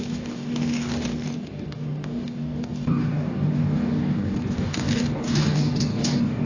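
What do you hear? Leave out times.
Car running, heard from inside the cabin: a steady low drone of engine and road noise, with small clinks and rattles scattered through it.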